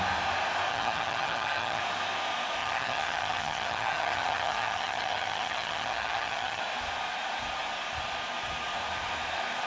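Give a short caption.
Several handheld leaf blowers running together: a steady rush of blown air that slowly fades.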